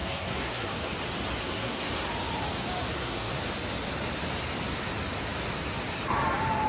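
Steady roar of a large waterfall, an even rush of falling water. A little past five and a half seconds in, the sound changes abruptly and grows slightly louder, with a brief faint voice over it.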